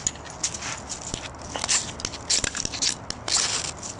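A steel striker scraped hard and fast, again and again, along a magnesium fire starter's rod to throw sparks into tinder: a run of irregular short, bright rasps, a few of them longer.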